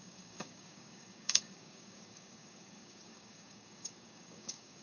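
A few scattered sharp clicks or snaps over a quiet background, the loudest a quick double snap about one and a half seconds in.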